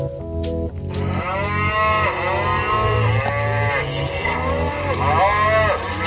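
Recorded cow mooing played through the small speaker of a children's sound book's button panel: a run of moos starting about a second in and lasting about five seconds, with a sharp click near the end.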